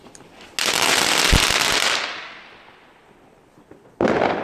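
Fireworks going off: a dense, rapid crackle of small bangs lasting just over a second and then fading, followed near the end by a second sudden burst that dies away.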